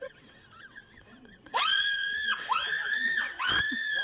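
A woman's screams, very high-pitched: three long shrieks in quick succession, starting just under two seconds in after a quiet stretch.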